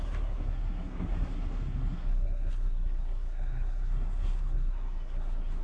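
Mahindra Thar's diesel engine and drivetrain rumbling steadily as it drives over a rough dirt track, with a few faint clicks and a slight rise in loudness about halfway through.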